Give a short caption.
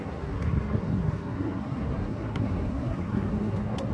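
Steady road traffic noise.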